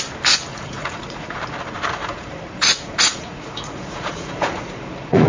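CA glue accelerator pump-sprayed onto a fresh glue fillet to set it: two quick spritzes, a pause of about two seconds, then two more. Near the end comes a short, lower thump.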